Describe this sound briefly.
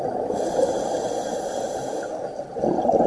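Scuba diver breathing through a demand regulator, recorded underwater.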